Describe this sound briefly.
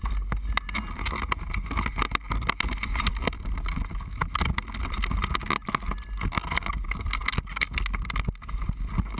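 Wind buffeting the microphone of a camera on a hang glider's control frame: a loud, steady low rumble.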